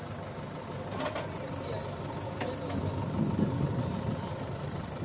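Diesel engines of a JCB 3DX backhoe loader and a tractor running steadily, with two sharp metal clanks near the start. The backhoe engine pulls harder around three seconds in as the bucket digs into the mud.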